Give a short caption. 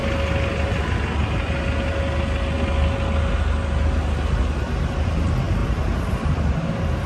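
Street traffic running steadily, with a double-decker bus engine close by giving a low rumble.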